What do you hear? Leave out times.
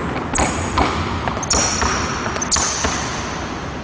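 A basketball dribbled hard on a hardwood gym floor, with sneakers squeaking as the player cuts and jumps.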